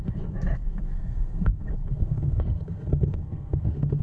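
Low rumble of wind buffeting the microphone, with a few light clicks and knocks scattered through it.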